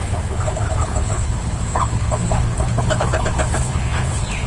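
Young hens clucking softly with short, scattered calls, then a quick run of clucks about three seconds in.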